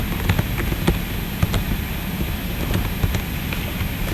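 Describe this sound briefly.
Computer keyboard typing: faint, irregular key clicks over a low steady background hum.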